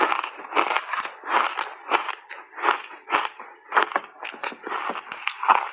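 Shaved ice crunching as a mouthful is chewed: a quick run of crisp crunches, about two or three a second, with a metal spoon scooping through the ice in a plastic tub.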